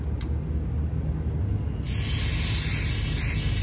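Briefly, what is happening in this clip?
Nitrogen hissing hard out of a freshly cut copper discharge line, blown through to clear burrs while the tube end is deburred.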